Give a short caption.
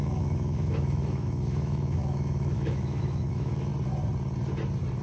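Black Shiba Inu growling.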